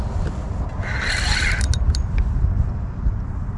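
A spinning fishing reel buzzing in short bursts, once about a second in and again at the very end, with a few light clicks after the first. Under it runs a steady low rumble.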